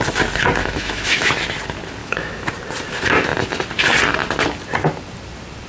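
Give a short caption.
Pages of a glossy, high-quality paper booklet being turned by hand: faint, scattered rustles and soft paper flicks.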